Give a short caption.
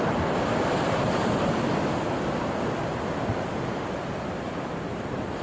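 Small surf washing up a sandy beach.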